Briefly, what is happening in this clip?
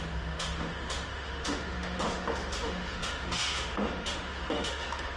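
Building-site noise: a steady machine hum with a low tone that comes and goes, and irregular metal clanks and knocks.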